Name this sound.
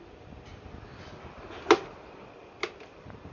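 stand fan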